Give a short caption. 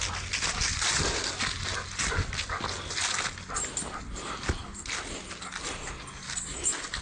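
Bernese mountain dog panting as it walks on a leash, with many short scuffs and clicks of footsteps and handling.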